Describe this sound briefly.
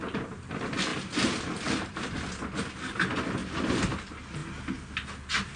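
Irregular clicks, knocks and rustles of small objects being handled and put down, with someone moving about.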